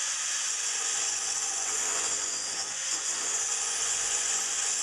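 Electric angle grinder sharpening the cutting edge of a steel mower blade still bolted to the deck. The motor holds a steady whine under the loud hiss of the grinding. It cuts off suddenly near the end.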